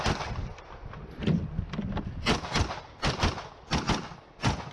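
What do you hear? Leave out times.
Glock 34 9 mm pistol firing rapid shots, singly and in quick runs of two to six, with short pauses between runs. About twenty shots in all.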